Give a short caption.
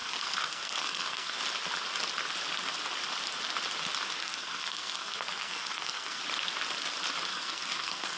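Rain falling on forest foliage: a steady hiss with scattered louder single drops.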